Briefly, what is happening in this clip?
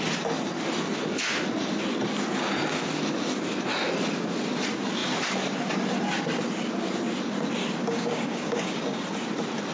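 Hand-held whiteboard eraser rubbing marker writing off a whiteboard: faint swishing strokes with a few light clicks and knocks.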